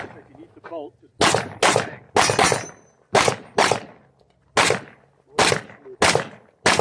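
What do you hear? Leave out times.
Handgun fired rapidly on a practical-shooting stage, about two dozen shots, mostly in quick pairs and threes with short pauses between strings.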